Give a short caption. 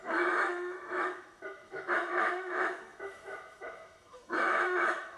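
Howler monkey roaring.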